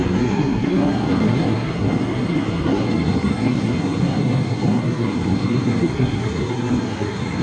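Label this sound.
commuter train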